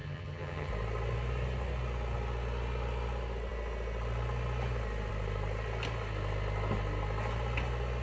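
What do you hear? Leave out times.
JCB 3DX backhoe loader's four-cylinder diesel engine running steadily as the machine backs up the dirt track.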